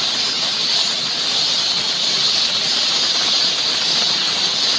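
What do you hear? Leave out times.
Steady summer rain falling on forest leaves and a wooden boardwalk: a continuous even hiss with a strong high-pitched band, unchanging throughout.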